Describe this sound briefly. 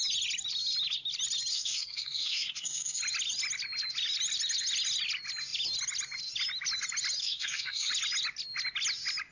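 Mixed bird-lure recording of many small songbirds chirping and trilling over one another without a break, with quick rising and falling notes and fast trills.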